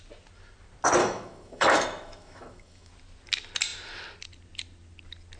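Metal hand tools being handled: a splined bottom bracket socket and a 3/8-inch drive ratchet clinking and clicking against each other, with two short rattling bursts about one and two seconds in and a couple of sharp clicks near the middle.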